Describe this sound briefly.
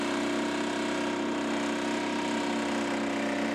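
Holder A12 tractor's air-cooled single-cylinder two-stroke Sachs diesel engine running steadily under load while the tractor pulls a cultivator through the soil.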